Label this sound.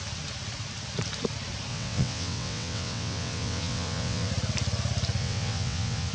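ambience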